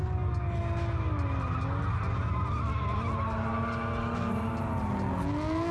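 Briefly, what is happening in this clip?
Drift cars sliding with tires squealing, their engines rising and falling in revs several times as the drivers work the throttle.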